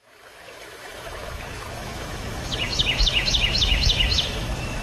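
Outdoor ambience fading in, a steady low rumble and hiss, with a songbird singing a quick run of about six repeated phrases, each a pair of falling whistled notes, about halfway through.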